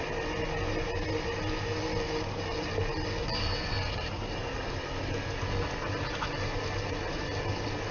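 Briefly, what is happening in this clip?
Red scooter running steadily along a paved path: a constant motor hum with tyre and road noise. A few sharp knocks cut through.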